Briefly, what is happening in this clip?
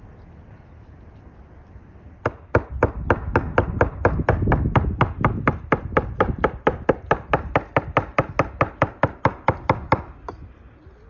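A large knife chopping meat by hand on a thick wooden log block.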